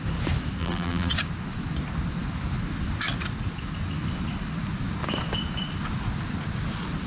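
Outdoor forest ambience: a steady low rumble and hiss, scattered sharp clicks and pops with the loudest about two and a half seconds in, and an insect chirping in a steady high pulse.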